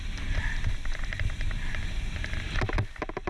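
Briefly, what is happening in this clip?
Wind buffeting the microphone of a mountain bike's on-board camera while it descends a dirt trail, with tyre noise and frequent knocks and rattles from the bike over bumps.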